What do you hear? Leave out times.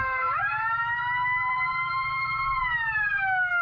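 Several fire-rescue vehicle sirens wailing at once, out of step with each other.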